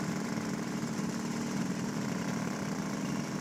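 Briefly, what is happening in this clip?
Small moped engine accelerating.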